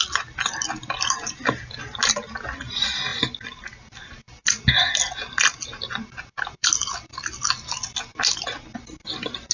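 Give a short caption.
Close-miked chewing of sauced fried chicken and fries, with frequent sharp mouth clicks and smacks at an irregular pace.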